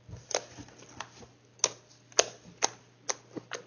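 White slime poked with all five fingertips, giving a string of short, crisp pops and clicks, irregularly spaced at about two a second.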